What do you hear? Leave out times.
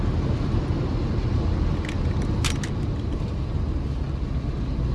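Car engine running and road noise at steady speed, heard from inside the cabin.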